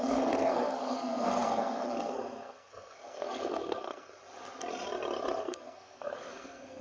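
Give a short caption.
Lion roaring.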